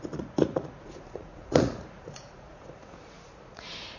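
A plastic PoE extender housing being handled and clipped onto a metal DIN rail: a few light clicks and taps, with one sharper click a little under two seconds in.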